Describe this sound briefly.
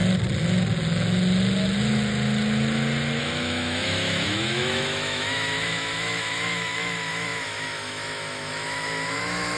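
Super modified four-wheel-drive pulling truck's engine running hard under load as it drags the weight sled.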